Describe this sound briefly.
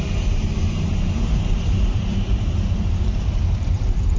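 Car running and road noise heard from inside the cabin while driving, a steady low rumble.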